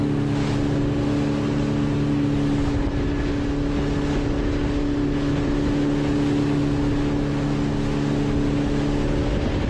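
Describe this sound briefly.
Outboard motor driving a small fishing boat at cruising speed: a steady engine drone with the rush and hiss of water and spray along the hull.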